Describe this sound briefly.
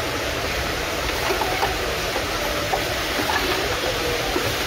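A cardboard toy box being handled.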